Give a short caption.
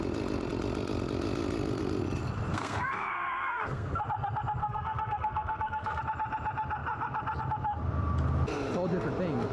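A chainsaw revving up and falling back several times.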